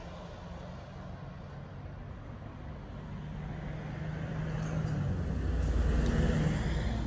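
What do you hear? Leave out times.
Double-decker bus driving past over steady road traffic noise.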